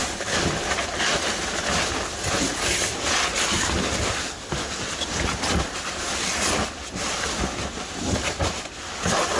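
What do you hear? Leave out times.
Rustling of dry pine needles and a ground sheet being spread over them by hand, with a few soft thumps scattered through.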